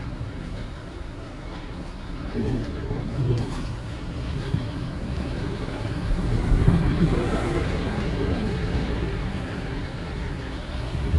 Bitan Rd., Xindian Dist., New Taipei City - in front of the store
In the street, in front of the store, Thunder, Traffic Sound
28 July 2015, 15:10